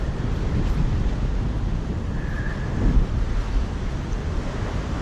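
Steady rushing noise of wind buffeting the microphone over moving water, with a low rumble throughout.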